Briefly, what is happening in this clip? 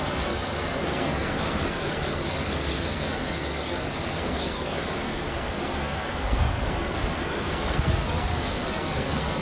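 Steady wash of gentle surf on a sand beach.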